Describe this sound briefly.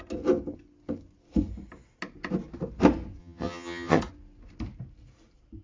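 Irregular knocks, clicks and scraping of plastic and metal parts as hands work the new sump of an Ideal Logic combi boiler into place against its clamping bracket. The sounds come in several bouts with short pauses between.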